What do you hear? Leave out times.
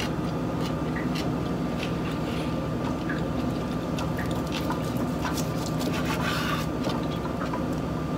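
Chef's knife slicing a nori-wrapped sushi roll on a bamboo cutting board: scattered sharp clicks and light scrapes of the blade meeting the board, a few louder, over a steady low hum.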